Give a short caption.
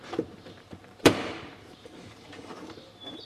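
Door-card retaining clips on a Range Rover Evoque front door snapping loose as the trim panel is pried off from below: several sharp cracks, about five loud ones spread out, with lighter clicks and rubbing of the panel in between.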